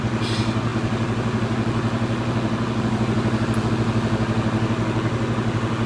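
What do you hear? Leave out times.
Steady low machine hum, as from an appliance or fan running.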